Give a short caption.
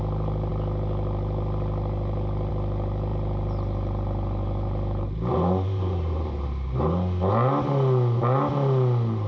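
Subaru WRX's turbocharged flat-four with its mufflers deleted, heard at the exhaust tips: a steady idle.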